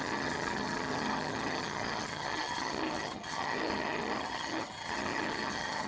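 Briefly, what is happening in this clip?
Homemade wood lathe spinning a softwood blank while a small hand tool scrapes and cuts into it: a continuous rasping cut over a steady high whine, with a few brief breaks.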